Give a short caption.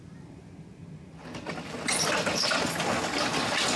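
Heavily loaded super yoke being lifted and held, its steel frame and load rattling and clattering.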